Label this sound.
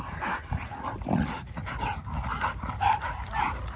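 dog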